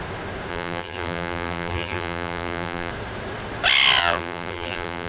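Gulls calling: short high squeaks about a second apart, and about three and a half seconds in one louder harsh call that falls in pitch. A short rough burst of noise follows near the end.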